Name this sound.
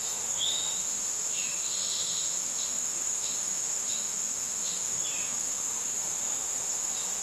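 insects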